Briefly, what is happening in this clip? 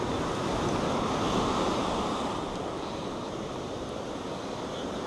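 Ocean surf washing up the beach, mixed with wind buffeting the microphone.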